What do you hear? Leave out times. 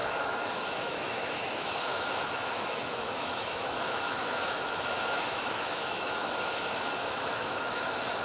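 F-35 fighter's single F135 turbofan running on the ground.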